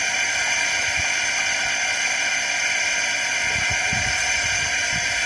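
Steady high hiss throughout. From about three and a half seconds in come soft, wet low squelches as hands grab into thick pond mud.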